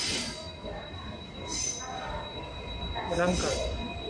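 DEMU passenger train heard from inside the coach as it slows into a station: a steady running rumble with thin, high, held wheel-and-brake squeal tones, broken by two short hissing bursts.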